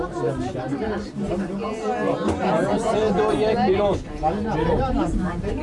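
Overlapping chatter of several people talking at once, with no other sound standing out.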